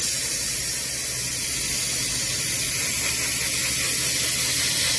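Airbrush spraying black primer, an even steady hiss of air and paint, with a faint low hum underneath.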